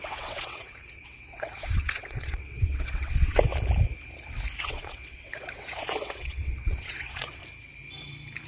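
Footsteps sloshing and squelching through shallow water over waterlogged grass, in irregular soft thuds with small splashes and clicks. A steady high-pitched ringing drone runs underneath.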